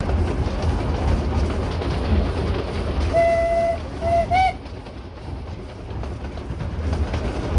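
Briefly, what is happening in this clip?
1925 Vulcan steam locomotive hauling its train, with a steady low rumble and clatter of wheels on the rails.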